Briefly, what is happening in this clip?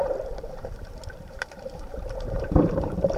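Water sloshing and bubbling as heard underwater, muffled, under a steady hum.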